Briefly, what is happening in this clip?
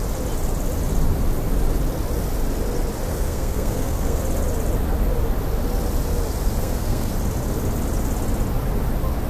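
Ocean surf breaking and washing up the beach, a steady, even rush of water noise.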